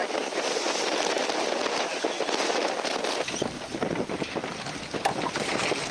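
Water rushing and splashing along the hull of a sailboat sailing fast and heeled over. From about three and a half seconds in, wind buffets the microphone with a low rumble on top of the water.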